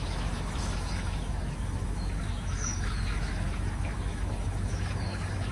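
Sugar water poured from a glass jar into a beehive feeder: a steady trickle of liquid over a low, even rumble.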